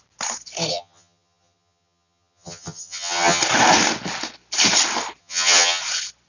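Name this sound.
plastic packaging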